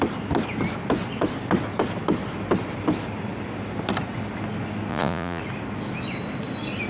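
A run of sharp clicks and taps, about three a second, as a plastic application paddle works a vinyl hood stripe down on the Jeep's hood. The clicks thin out to two lone ones midway and then stop; faint bird chirps follow near the end.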